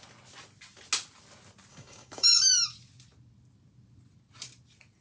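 Squeaky dog toy squeezed in a quick run of high, bending squeaks about halfway through, after a single sharp click.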